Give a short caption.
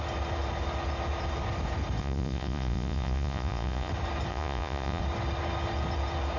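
Diesel locomotive idling at a standstill: a steady low engine rumble.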